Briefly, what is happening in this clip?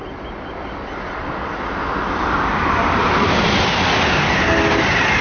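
Amtrak Acela Express passing at speed.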